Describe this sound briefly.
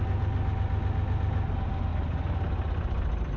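Farm tractor engine running steadily at idle while the tipper trailer's raised body lowers after unloading.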